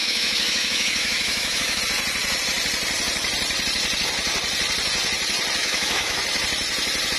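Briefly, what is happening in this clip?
A homemade circular saw runs steadily while it cuts timber.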